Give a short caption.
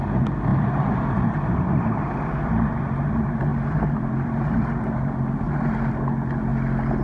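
Sea-Doo jet ski engine idling with a steady low hum.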